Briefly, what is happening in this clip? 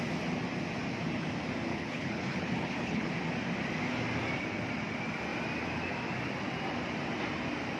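Diesel engines of terminal tractors running steadily.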